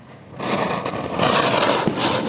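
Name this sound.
ground spinner firework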